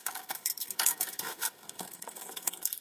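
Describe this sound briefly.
Small metal parts clinking and knocking as a video camera is taken apart by hand: screws, a screwdriver and metal chassis pieces are handled and set down on a workbench. It comes as an irregular run of light clicks, taps and rattles.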